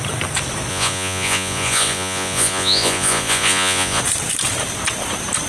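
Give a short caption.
Close mouth and hand sounds of eating roast chicken with the fingers: scattered sharp clicks and smacks of chewing and pulling at the meat.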